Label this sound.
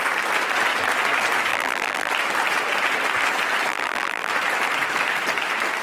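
applause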